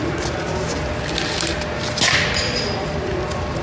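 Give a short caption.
Gloved hands working a motorcycle's flat-slide carburetor into place: metal parts clinking.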